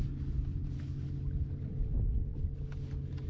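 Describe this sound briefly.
A boat motor running steadily at low revs, a low even drone.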